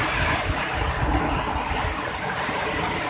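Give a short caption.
Steady rushing noise of a large ship under way at sea: water churning along the hull, over a faint steady machinery hum.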